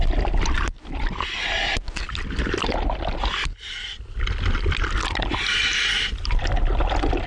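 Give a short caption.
Scuba regulator breathing inside a full-face diving mask underwater.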